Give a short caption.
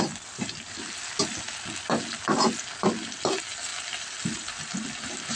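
Sliced garlic, shallots and chili sizzling steadily in hot oil in a wok while being stir-fried with a metal slotted spatula. The spatula gives a scatter of sharp scrapes and knocks against the pan.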